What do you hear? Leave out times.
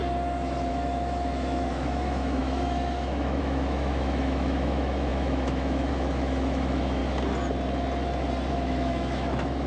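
Bobcat MT100 mini skid steer's engine running steadily under load while it powers a log-splitter attachment through oak rounds, with a high whine that wavers and fades out and back in a few times.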